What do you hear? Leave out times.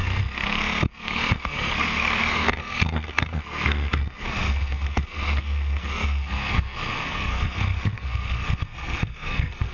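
Onboard sound of a small winged dirt-track sprint car: its engine running, picked up by a camera mounted on the car, with a heavy rumble and a choppy, fluctuating level.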